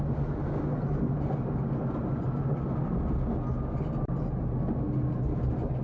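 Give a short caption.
Tram running on its rails, heard from the driver's cab: steady wheel and rail rumble, with a faint motor whine that falls in pitch and later rises again as the tram eases off and picks up speed.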